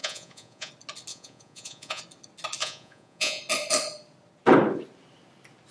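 Metal spatula stirring a liquid in a glass beaker, ticking and clinking against the glass in quick irregular strokes, then a few louder taps. A dull thump about three-quarters of the way through is the loudest sound.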